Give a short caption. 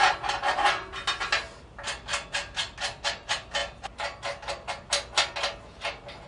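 Socket ratchet wrench clicking as a nut and bolt are tightened on a metal sewing-machine stand. There is a quick run of rapid clicks first.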